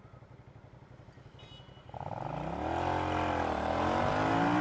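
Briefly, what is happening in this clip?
Cruiser motorcycle engine idling quietly.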